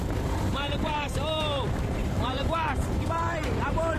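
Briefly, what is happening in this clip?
Steady low wind and vehicle rumble on the microphone of a moving vehicle, with a voice talking loudly over it throughout.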